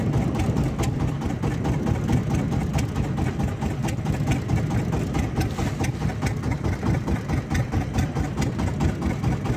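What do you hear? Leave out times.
A small fishing boat's engine running steadily at low speed, an even fast chugging.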